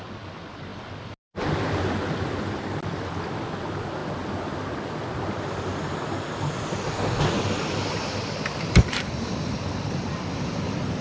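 Steady rush of a flowing stream, dropping out briefly about a second in and coming back louder. A sharp knock comes about three-quarters through, and a short clink near the end.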